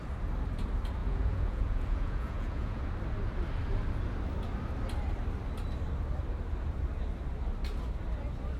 Sao Paulo, Praca da Liberdade